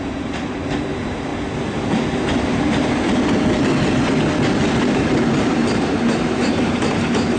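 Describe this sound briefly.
EF81 electric locomotive running light past, its wheels clicking rapidly over rail joints and points.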